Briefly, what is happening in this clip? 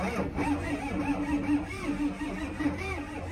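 Used diesel engine on a test stand being started.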